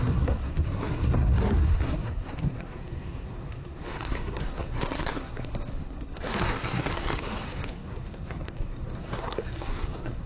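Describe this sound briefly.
Wind buffeting a small action-camera microphone, a steady low rumble, with several louder bursts of rustling and knocking as a fish and fishing gear are handled in a kayak.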